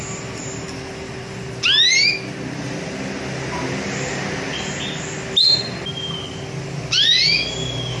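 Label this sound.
canary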